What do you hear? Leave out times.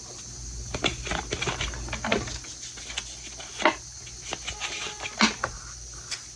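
A clear plastic bottle filled with cut-out shapes being turned in the hands.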